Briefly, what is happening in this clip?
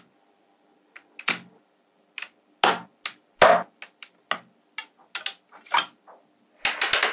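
Small magnetic balls clicking and snapping together, single sharp clicks spread out with pauses.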